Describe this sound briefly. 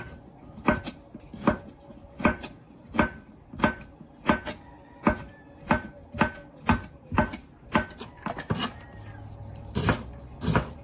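Kitchen knife chopping food on a plastic cutting board.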